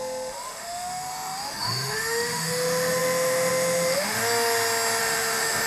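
Electric drill motor running, spinning a small circuit board on its chuck, with a steady whine that steps up in pitch four times as the trigger is squeezed further.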